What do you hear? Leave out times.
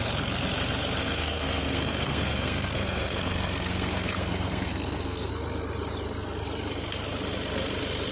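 New Holland farm tractor's diesel engine running as it hauls a loaded trolley past.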